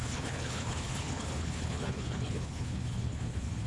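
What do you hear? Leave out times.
Gemballa Mistrale's (Porsche Panamera GTS-based) 4.8-litre V8 idling with a steady low exhaust rumble.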